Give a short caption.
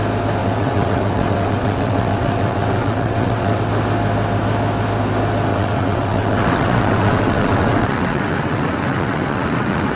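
Menck M154 cable excavator's engine running steadily, with a constant hum.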